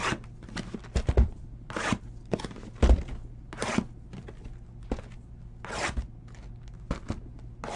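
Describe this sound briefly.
Cardboard boxes of trading cards being handled and set down on a desk.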